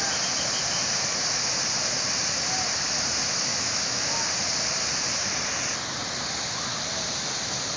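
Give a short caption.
Waterfall: a steady rush of falling water, with crowd voices faintly underneath.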